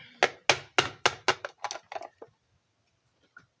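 A rapid run of about a dozen knocks, roughly five a second, stopping about two and a half seconds in.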